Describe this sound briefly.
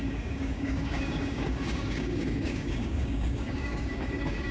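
A train rolling past, its wheels clicking over the rail joints under a steady low drone.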